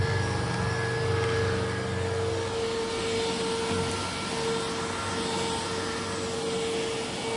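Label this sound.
vacuum cleaner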